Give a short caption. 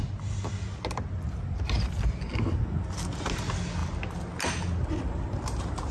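Horse-trailer escape door being worked by hand: a series of sharp metal clicks and clunks from its drop-down window and paddle latch as the aluminum door is unlatched and swung open.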